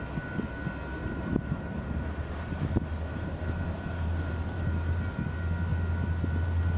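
Low, steady drone of approaching Union Pacific diesel freight locomotives, growing slightly louder, with gusts of wind on the microphone.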